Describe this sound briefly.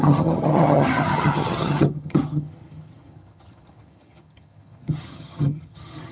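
Japanese pull-type block plane (kanna) shaving a wooden board.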